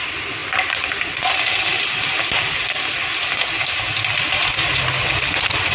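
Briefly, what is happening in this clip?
Coconut oil sizzling in a steel pan as rice, dried red chillies and coconut pieces fry, with occasional sharp crackles.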